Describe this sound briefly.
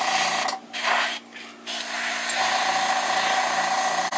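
Airbrush spraying paint at low air pressure.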